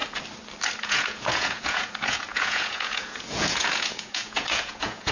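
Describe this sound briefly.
Old bonsai soil crumbled by hand and dropped into a small plastic pot: an irregular run of soft crackles and rustles as the gritty grains fall against the plastic and each other.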